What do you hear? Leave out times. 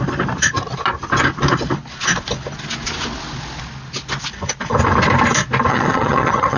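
Scattered metal clicks and knocks as the bench vise is handled.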